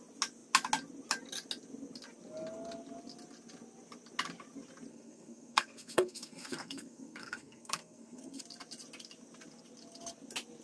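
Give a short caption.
Irregular metallic clinks, taps and rattles of ceramic-coated steel header tubes and bolts being handled and fitted against an engine's cylinder head, coming in bunches of quick clicks.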